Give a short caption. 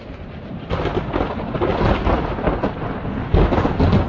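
A sound-design effect of deep booms and rumbling.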